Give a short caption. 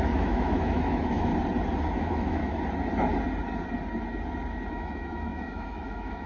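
Freight train's autorack cars rolling past, a steady rumble of steel wheels on rail with a couple of sharp clanks.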